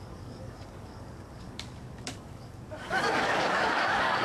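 Studio audience laughter that breaks out about three seconds in and carries on, after a quiet stretch broken only by two faint clicks.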